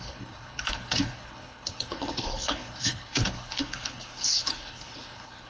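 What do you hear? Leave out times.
Typing on a computer keyboard.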